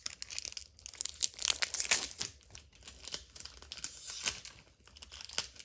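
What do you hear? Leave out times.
Foil wrapper of a Pokémon TCG Fusion Strike booster pack being torn open and crinkled by hand.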